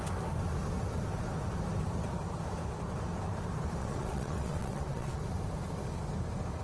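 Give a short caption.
Steady road and engine noise of a car at highway speed, heard from inside the cabin: a continuous low rumble with a faint hum above it.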